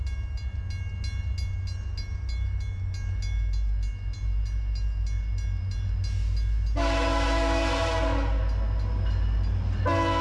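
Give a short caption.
VIA Rail F40PH-2 diesel locomotive sounding its multi-note air horn in a series of long blasts with gaps between, over the rumble of the approaching train.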